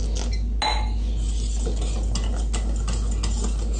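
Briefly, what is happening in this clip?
Wire whisk stirring thick chickpea-flour batter in a glass bowl, its wires clicking and tapping against the glass in irregular bursts.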